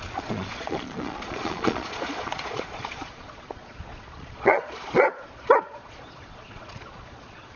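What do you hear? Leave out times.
A dog splashing through a shallow stream, with water churning around it, and barking in short calls.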